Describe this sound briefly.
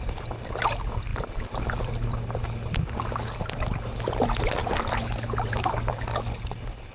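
Water sloshing and splashing irregularly around golden retrievers wading through a shallow river.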